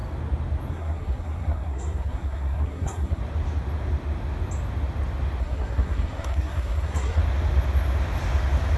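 Low rumble of an approaching CSX GE Dash 8 diesel locomotive leading a freight train, growing slowly louder. A few faint short high chirps sound over it.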